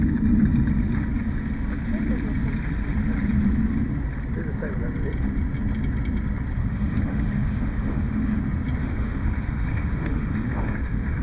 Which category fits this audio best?
Soundscapes > Nature